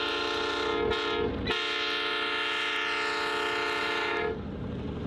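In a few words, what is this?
train horn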